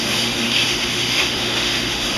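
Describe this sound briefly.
Hot oil in a deep fryer bubbling and sizzling steadily around pieces of breaded buffalo fish, faint, over a low steady hum.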